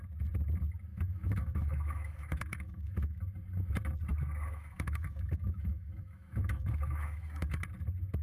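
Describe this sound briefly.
Single scull being rowed.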